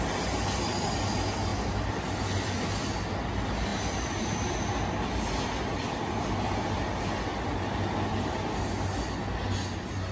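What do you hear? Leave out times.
E235 series 1000 electric train running along the platform, with continuous wheel-and-rail noise.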